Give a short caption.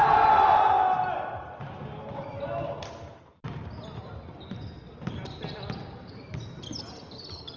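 Basketball game sounds in a gym: the ball bouncing on the hardwood floor amid players' calls and shouts.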